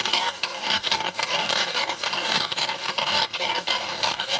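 Hand-cranked ice auger's blades cutting down through very thick lake ice: a continuous rough scraping and rasping as the crank is turned.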